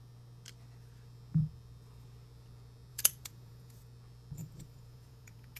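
Small handling sounds of a brass padlock, screwdriver and key: a dull thump a little over one and a half seconds in, a sharp metallic click about three seconds in, then a few faint clicks, over a low steady hum.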